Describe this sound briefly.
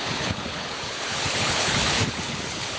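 Surf washing onto a sandy, shelly beach, a steady rushing hiss that swells and eases with the waves, with wind buffeting the microphone in low, uneven gusts.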